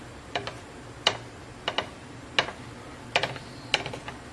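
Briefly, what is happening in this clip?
Wooden spatula knocking against the sides and rim of a cooking pot while stirring soup.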